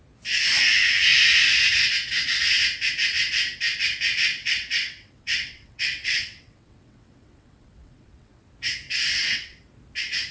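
High-pitched distress squeals of a small prey animal caught by a cat. A rapid, pulsing run lasts about five seconds, followed by a few short separate cries. Another brief burst and more short cries come near the end.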